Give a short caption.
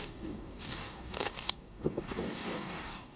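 Lumps of dry sand-cement mix crushed and crumbled by hand: gritty rustling and trickling as the crumbs fall onto loose sand, with sharp clicks several times as pieces break.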